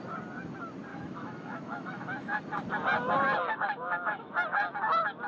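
A flock of geese honking in flight, many short overlapping calls that grow louder and more frequent about halfway through.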